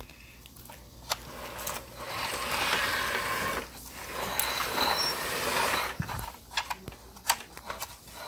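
Handling noise of plush toys and a plastic basket being moved about: a rustling hiss that builds through the middle, with scattered small clicks. A short falling vocal sound just at the end.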